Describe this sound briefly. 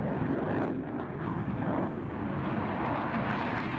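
Jet noise from an F-35 Lightning II's F135 turbofan at takeoff and in flight.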